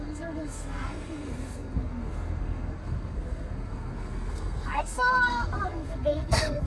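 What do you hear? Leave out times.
Low steady rumble of a Jeep Gladiator driving slowly over a rough dirt trail, heard from inside the cab, under indistinct voices.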